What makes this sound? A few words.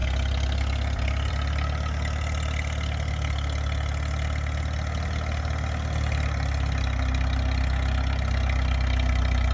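tractor engine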